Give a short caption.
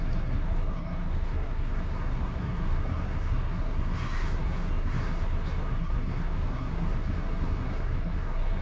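Truck engine idling at a standstill, heard from inside the cab: a steady low hum with a thin steady tone over it, and a couple of brief noisier passes.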